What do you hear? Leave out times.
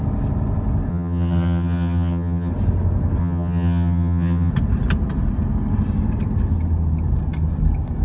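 Steady engine and road noise heard from inside a truck's cabin while driving on a highway, mostly a low rumble with a few faint ticks.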